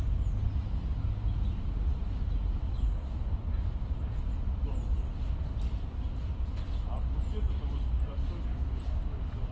Sound effects > Natural elements and explosions
atmospheric sounds of the park, cars driving in the background, birds singing, people talking, foliage rustling , the park in the summer
vehicles, people, background-sound, birds, park